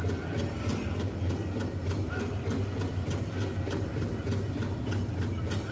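Powwow drum group pounding a steady, fast beat on a big drum for the men's chicken dance, with the dancers' bells jingling in time.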